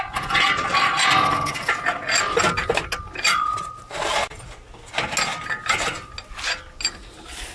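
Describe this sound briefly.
A thin sheet-metal blank clamped in a bench vise, bent over by hand along its edge. The sheet flexes, rattles and scrapes against the vise jaws.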